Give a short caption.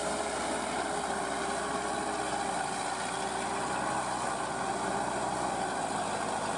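Diesel engine of a crawler-track rotary tiller running steadily under load while tilling a flooded rice field.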